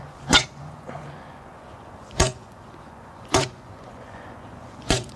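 A 3D-printed pipe bender on a metal handle slammed down onto asphalt four times, each strike a sharp crack with a brief ring, one to two seconds apart.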